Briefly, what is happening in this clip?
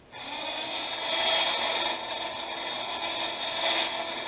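12-volt electric winch motor, run off a battery charger for a first test, reeling in its cable: a brief burst.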